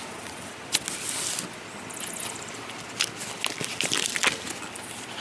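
Hardback and paperback books shifting and knocking together in a tall armful, a handful of light knocks and rustles over faint outdoor background, the loudest just before the end.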